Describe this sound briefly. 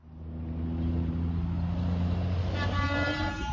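Semi truck on the interstate.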